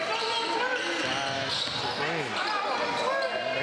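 A basketball being dribbled on a gym's hardwood court under many overlapping voices shouting from the crowd and players, echoing in the hall.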